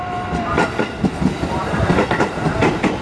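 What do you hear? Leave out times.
KRL Commuter Line electric multiple unit passing close at speed, its wheels clattering in a dense, irregular run of clicks and knocks over the rail joints and switches of a junction, over a steady rumble.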